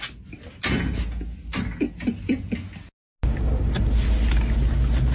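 Metal baby gate clicking and rattling as a dog works at it: one sharp click, then a quick run of short knocks. After a brief break, a steady low rumbling noise.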